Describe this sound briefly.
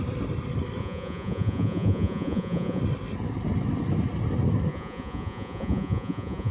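Heavy diesel machinery running steadily: a JCB 145 tracked excavator digging and loading soil, with a farm tractor's engine idling, and a steady whine over the engine noise.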